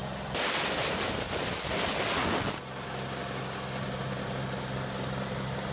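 Engine of a ride-on thermoplastic striping machine running steadily. About half a second in, a loud hiss starts suddenly and cuts off about two seconds later.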